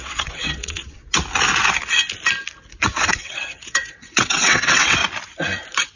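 Small hand shovel digging into gravelly creek-bank soil: a gritty scrape every second or two, with stones clinking against the blade.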